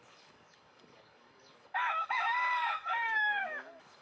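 Rooster crowing once, about halfway through. The crow lasts nearly two seconds, with a brief break in the middle, and falls in pitch at the end.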